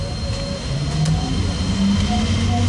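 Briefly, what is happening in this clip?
Osaka Monorail 2000 series train heard from on board, accelerating.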